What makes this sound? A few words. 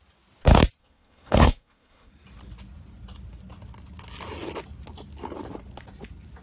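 taser sword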